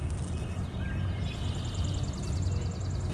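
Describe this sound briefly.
A bumblebee buzzing in short, repeated bursts as it flies from flower to flower.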